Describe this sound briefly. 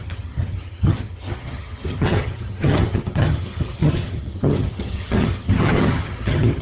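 Footsteps on a wooden staircase.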